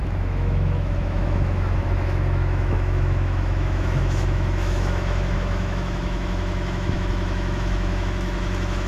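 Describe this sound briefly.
Sailboat's engine running steadily at low speed, with a constant drone and hum.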